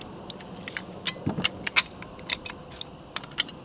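Knife chopping raw fish into small pieces for ceviche: irregular sharp knocks and clicks, a few each second.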